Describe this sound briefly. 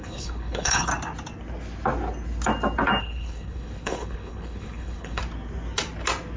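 Scattered clicks and clinks of porcelain cups and a coffee capsule being handled at a capsule espresso machine, about a dozen short sharp knocks spread unevenly, over a faint steady hum.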